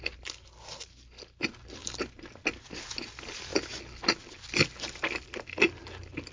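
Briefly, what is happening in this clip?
Close-miked chewing of cheese pizza and its crust: a steady, irregular run of small crunches and wet mouth sounds as bites are taken and chewed.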